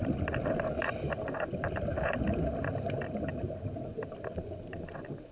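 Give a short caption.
Scuba diver breathing through a regulator, heard muffled through an underwater camera housing.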